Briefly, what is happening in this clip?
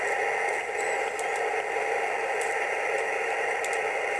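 Amateur HF transceiver tuned to 14.205 MHz on the 20-metre band, receiving only band noise while no station is transmitting: a steady hiss of static held within the narrow voice passband, with a few faint crackles.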